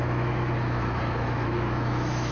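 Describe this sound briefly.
Wood-Mizer portable band sawmill running steadily, its engine humming while the band blade cuts lengthwise through a white oak log.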